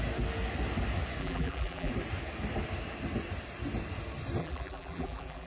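Passenger coaches of a metre-gauge train rolling past on the rails: a steady rumble with irregular wheel knocks. It slowly fades as the last coach goes by and the train moves away.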